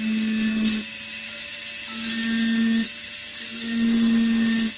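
Jeweller's rotary handpiece with a small burr cutting stone seats into a metal ring: a steady high motor whine that swells louder three times, for about a second each, as the burr is worked against the metal.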